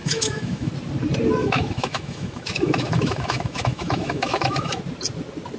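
Scattered light clicks and taps of a small tool and fingers working on the plastic underside of an opened Acer laptop, irregular and a few per second.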